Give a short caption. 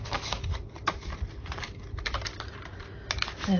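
Plastic binder sleeves, a laminated card and banknotes being handled and slid into a pocket: irregular light crinkling, rustling and small clicks, over a faint steady hum.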